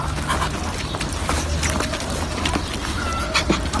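A flock of Muscovy ducks feeding on the ground: many quick, irregular clicks of bills pecking at food, with a few soft calls among them.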